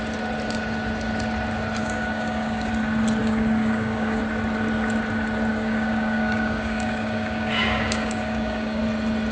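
Lab two-roll mill running: a faint, steady hum from its drive, with a scattering of light ticks and clicks as the rollers turn over the polypropylene pellets.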